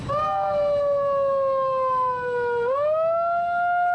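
A loud siren wail: one strong pitched tone that starts suddenly, sags slowly in pitch for a couple of seconds, then swoops back up about three seconds in and holds.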